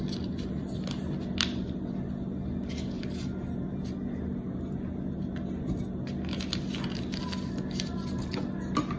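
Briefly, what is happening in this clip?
A capped water bottle of drink mix being shaken.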